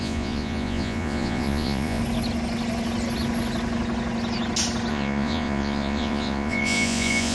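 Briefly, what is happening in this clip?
House sparrows chirping continuously in a bare shrub over the steady hum of an idling bus engine.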